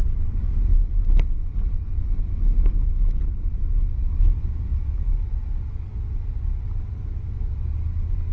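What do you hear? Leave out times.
Car driving slowly on city streets, heard from inside the cabin: a steady low rumble of engine and road noise.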